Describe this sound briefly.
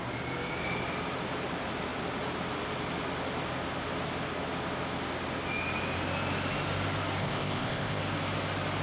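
Mori Seiki SL-35 CNC lathe spindle spinning its 10-inch three-jaw hydraulic chuck at speed: a loud, steady machine whir and hiss over a low motor hum.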